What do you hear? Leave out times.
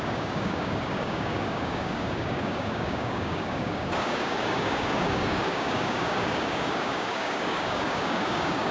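Rushing water of a river waterfall and rapids: a loud, steady rush of white water.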